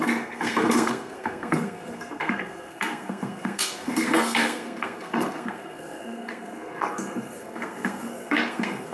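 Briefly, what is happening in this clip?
Irregular metal clinks and rattles of a bicycle front wheel being fitted into the fork.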